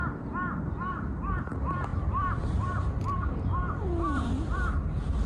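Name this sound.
bird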